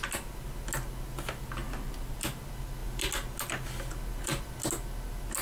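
Scattered single keystrokes on a computer keyboard, about ten sharp clicks at uneven intervals, some in quick pairs, over a faint steady low hum.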